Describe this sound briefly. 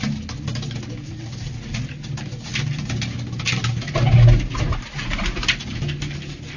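Domestic pigeons cooing in a loft, low coos repeating throughout, with many short scratchy clicks and rustles among them.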